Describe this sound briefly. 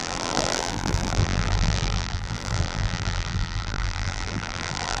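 Telemark skis hissing and scraping over coarse spring snow during a fast descent, the hiss swelling and easing with each turn, over a steady low rumble of wind buffeting the microphone.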